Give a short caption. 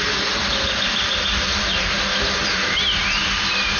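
Birds calling over a steady background hiss.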